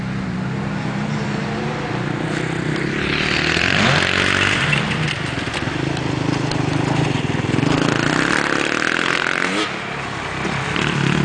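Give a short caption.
Enduro motorcycle engines revving up and down as the bikes ride past, the pitch rising and falling with throttle and gear changes.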